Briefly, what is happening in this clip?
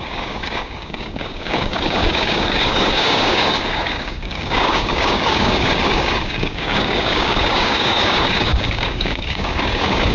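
Wind buffeting the microphone of a skier's action camera at speed.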